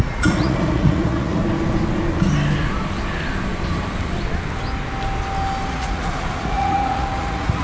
Feuerskulptur im Marzili
Jetzt Kunst No.3, Kunstinterventionen im Marzilibad, Feuerskulptur von Paul Wiedmer, ab und zu macht sich eine Flamme bemerkbar, ein Feuer das sich ins rechte Licht rückt und dem Herbst die Wärme zeigt.
Bern, Schweiz, 16 October 2011, ~15:00